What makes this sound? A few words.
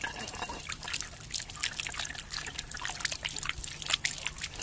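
liquid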